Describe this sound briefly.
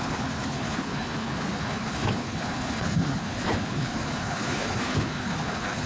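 Industrial paper guillotine cutter at work.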